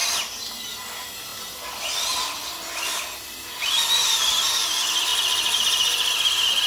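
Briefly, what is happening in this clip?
Small electric motor and gearbox of a WPL B-1 RC military truck whining, first in short bursts of throttle.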